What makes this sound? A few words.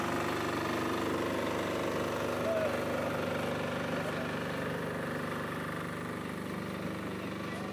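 engine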